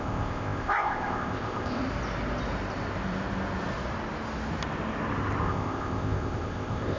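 A short single horn toot from an NS Sprinter (SGM) electric train about half a second in, over a steady low rumble.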